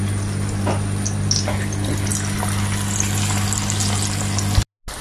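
Hot oil bubbling and crackling faintly in a pan as spoonfuls of potato pakora batter are dropped in, with a few light clicks, over a steady low hum. The sound cuts out briefly near the end.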